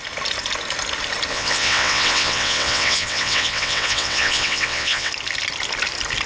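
Milkfish fillets frying in hot oil in a pan: steady sizzling with dense spattering crackles. A single sharp click right at the start.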